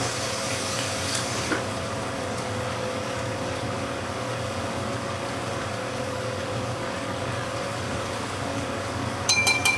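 Chicken breasts sizzling steadily in oil on a hot griddle over a gas burner turned up high. About nine seconds in, a quick run of metallic clinks as a fork touches the griddle.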